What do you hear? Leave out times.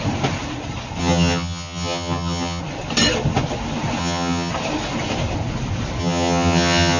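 Fishing boat at sea.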